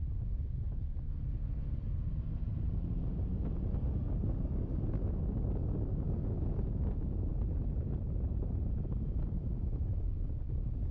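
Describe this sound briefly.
Yamaha Tracer 9 GT's three-cylinder engine running as the motorcycle rides along, under heavy wind noise buffeting the microphone.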